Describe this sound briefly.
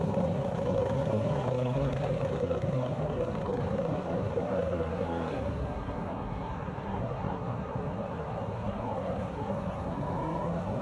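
Formula 1 tunnel-hull race boat's outboard engine running, heard on board, over a rush of wind and water. The engine note holds steady.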